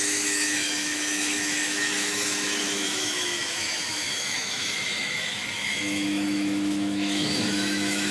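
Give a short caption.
Machinery running steadily, a continuous hissing mechanical noise over a low two-tone hum.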